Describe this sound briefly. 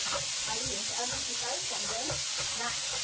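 Sliced pork sizzling in hot oil in a wok while a spatula stirs and scrapes it around: a steady hiss with irregular scraping strokes.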